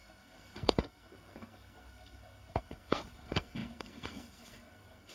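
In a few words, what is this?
fridge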